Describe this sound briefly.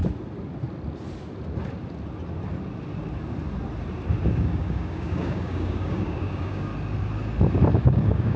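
Hong Kong double-decker electric tram running along its rails, heard from the upper deck: a steady rumble and rattle with wind on the microphone.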